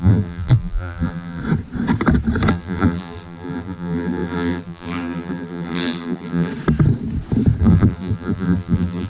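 Footsteps through snow while walking: an irregular run of low, muffled thumps and rustling, with a few sharper clicks.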